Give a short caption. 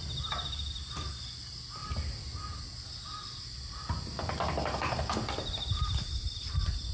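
Insects chirring steadily in high pulsing trills, with a bird calling in short repeated notes now and then.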